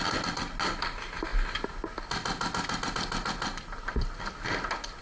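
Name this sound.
paintball gun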